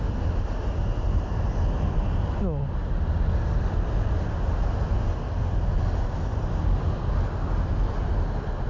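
Steady, loud wind and road rumble on the action camera while riding a motorcycle through traffic, with the motorcycle's engine running under it. A brief exclaimed "duh" about two and a half seconds in.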